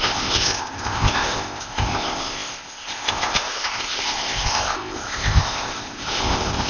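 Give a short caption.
Roller on an extension pole rolling wet clear coat across a hardwood floor, with a faint mechanical rattle from the roller frame, in repeated back-and-forth strokes.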